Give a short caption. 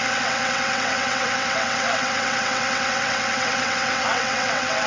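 Flatbed tow truck running steadily at idle, a constant hum with fixed tones.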